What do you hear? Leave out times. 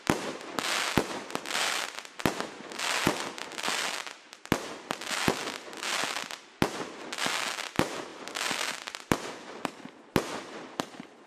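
Klasek Compound C2003SIG 200-shot, 30 mm (1.2") firework cake firing in rapid succession.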